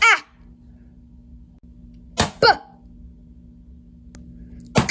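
A voice saying short letter sounds three times, each a quick clipped double syllable that falls in pitch, with a faint steady hum underneath.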